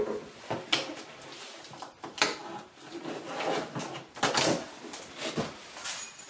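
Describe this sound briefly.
Cardboard brake-rotor box being opened and its packaging handled: irregular rustling, scraping and knocking, with sharper clatters now and then.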